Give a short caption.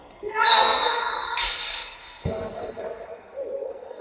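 A basketball bouncing on a wooden sports-hall floor in irregular thumps as play moves up and down the court, mixed with players' shouts echoing in the hall.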